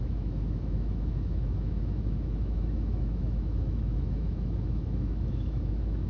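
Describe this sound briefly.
Steady low roar inside the cabin of an Airbus A320-family airliner: jet engines and airflow during the descent for landing.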